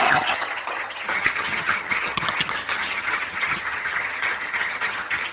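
Audience applauding, the clapping slowly thinning out.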